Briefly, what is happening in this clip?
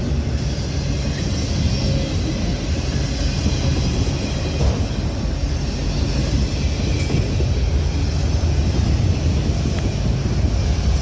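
Freight train of autorack cars rolling past at close range: a steady low rumble of steel wheels on rail.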